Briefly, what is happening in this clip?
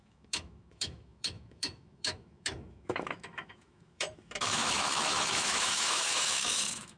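Runs of sharp metallic clicks and clinks as a 17mm wrench is worked on a front suspension nut.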